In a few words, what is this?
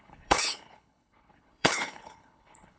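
pistol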